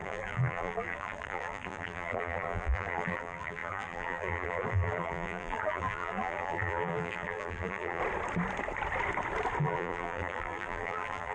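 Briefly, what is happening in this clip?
Underwater sound picked up by a GoPro Session camera while snorkeling over a coral reef: a dense crackling, bubbling water noise.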